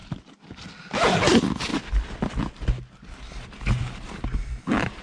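A nylon backpack being stuffed and shoved around on a car seat: fabric rustling and scuffing in irregular bursts, with one louder sliding sound falling in pitch about a second in.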